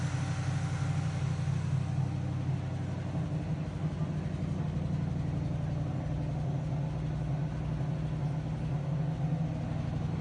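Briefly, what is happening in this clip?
1971 Triumph Stag's V8 engine, fitted with a four-barrel carburettor, idling steadily just after a cold start.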